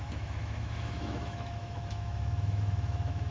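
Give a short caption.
Lifted pickup truck's engine running low and slow under load as it crawls over granite boulders, its note swelling and easing with the throttle. A thin steady whine runs through it, and there are scattered knocks of tyres and chassis against rock.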